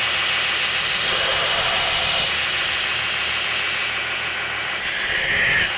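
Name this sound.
belt grinder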